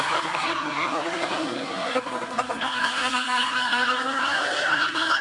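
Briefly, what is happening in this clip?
BMW E30 engine held at high revs while the car spins, the rear tyres screeching continuously.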